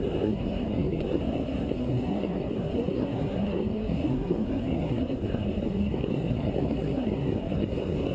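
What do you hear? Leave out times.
A car driving steadily along an open road: a constant low rumble of engine, tyres and wind buffeting a vehicle-mounted camera's microphone, with no changes or separate events.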